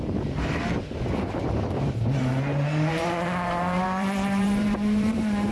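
Rally car engine at full throttle on a gravel stage: the engine note climbs for about a second and a half, then holds high and steady as the car passes.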